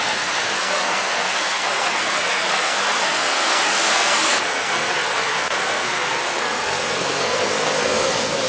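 Steady, loud hiss of outdoor street ambience, with a faint low engine-like hum coming in over the last few seconds.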